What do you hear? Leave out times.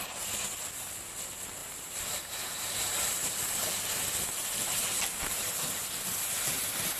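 Oxy-fuel cutting torch hissing steadily as its flame and oxygen jet cut through steel plate.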